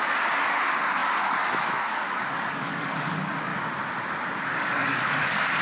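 Steady hiss of vehicle traffic, from trams and cars moving past.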